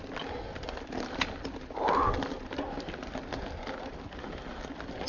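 Mountain bike rolling over a rough woodland trail: a steady run of sharp clicks and rattles from the bike and the ground, with a short rising-and-falling tone, the loudest sound, about one and a half seconds in.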